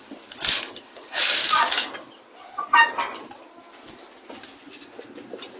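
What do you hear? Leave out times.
Helmeted guineafowl flock calling while feeding.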